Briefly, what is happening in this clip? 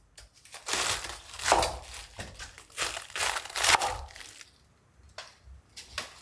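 Washing at a kitchen sink: irregular clattering and splashing of things being handled under water.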